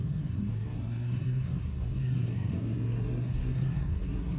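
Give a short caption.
Motorcycle engine running under way.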